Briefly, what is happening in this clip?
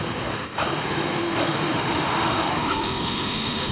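ČD class 363 electric locomotive and its train of coaches rolling slowly past at close range on the next track, a loud, steady rumble of steel wheels on rail.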